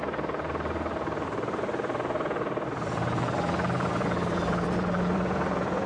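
A motor running with a steady drone, growing louder about three seconds in and easing off near the end.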